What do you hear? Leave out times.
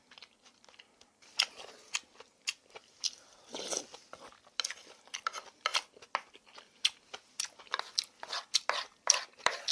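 Close-miked chewing of a mouthful of namul bibimbap (rice mixed with seasoned vegetables).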